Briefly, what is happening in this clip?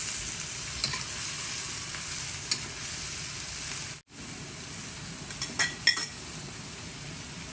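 Vegetables sizzling in hot oil in a wok as they are stir-fried, with scattered sharp clicks and scrapes of the utensil against the pan.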